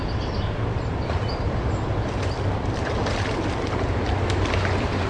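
A hooked largemouth bass splashing at the water's surface as it is reeled in, a run of short sharp splashes in the second half, over a steady low rumble.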